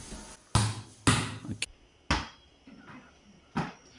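A volleyball struck repeatedly with the hands: four sharp thuds about half a second apart in the first half, then one more near the end.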